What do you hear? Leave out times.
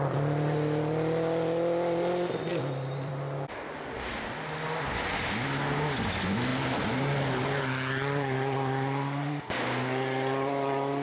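Rally car on a gravel stage, engine revving hard as it approaches, slides through the bend and pulls away. The pitch climbs and drops again and again through the gears.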